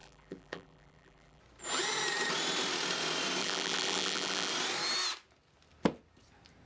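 Cordless drill boring a counterbore into a cedar block, running steadily at full speed with a high whine for about three and a half seconds, then stopping. A single sharp knock follows about a second later.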